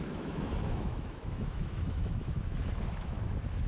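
Small waves washing over a shallow rocky reef shelf, with wind buffeting the microphone.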